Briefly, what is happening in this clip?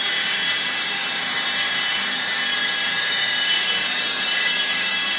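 UGINT PT 400S machining center's 24,000 rpm high-speed spindle running steadily while an end mill cuts a metal violin-shaped part: an even, high-pitched whine made of several held tones over a faint low hum.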